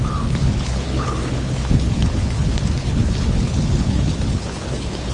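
Shallow creek water trickling and burbling around rocks: a steady rush with small scattered ticks of water, over a low rumble. Two short high chirps come about a second apart near the start.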